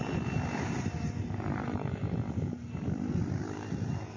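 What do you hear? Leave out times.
Radio-controlled model helicopter flying aerobatics, its rotor and drive running steadily. The pitch shifts and the sound swells briefly as it manoeuvres.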